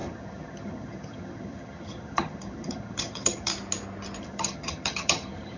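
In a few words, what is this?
sewing machine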